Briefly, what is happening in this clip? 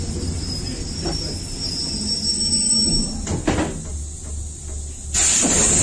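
ER2 electric multiple unit pulling into the platform with a low rumble.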